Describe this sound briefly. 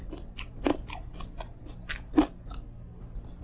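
Close-miked chewing and crunching of food eaten by hand.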